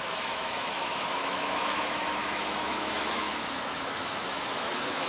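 Steady road-traffic noise: an even rush of passing vehicles on a street.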